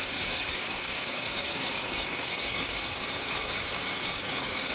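Steady high-pitched hiss of the hydraulic pump unit powering a Plarad hydraulic torque wrench while the wrench tightens a large flange bolt.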